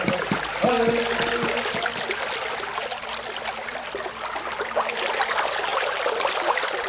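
Water running and trickling in a stream, a steady low-level gurgle. Near the end a flute begins a long held note.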